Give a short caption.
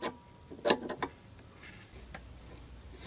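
A wrench knocking and clicking on the brass compression nut of a saddle valve in a few sharp metallic strokes.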